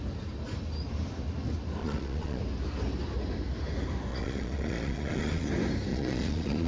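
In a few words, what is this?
freight train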